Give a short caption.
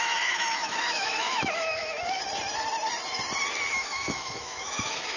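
Scale RC crawler's electric motor and gearbox whining, the pitch rising and falling with the throttle as it crawls over rock, with an occasional knock.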